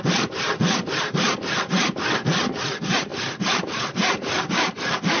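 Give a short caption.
Hand saw crosscutting a softwood board.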